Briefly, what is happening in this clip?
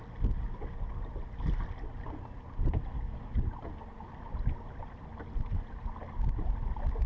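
Wind buffeting the microphone as a fluctuating low rumble, with a few light knocks.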